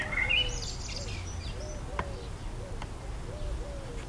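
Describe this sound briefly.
Garden birds calling faintly over low outdoor background noise.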